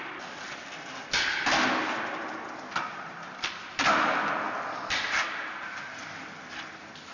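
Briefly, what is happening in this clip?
Skateboards doing flatground tricks on concrete.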